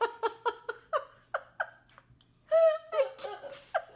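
Children laughing hard in rapid ha-ha pulses that slow over the first two seconds, then break out again louder about three seconds in.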